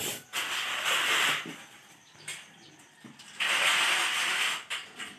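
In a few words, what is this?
water hose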